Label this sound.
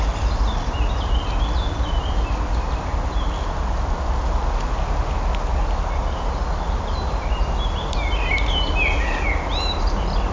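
songbird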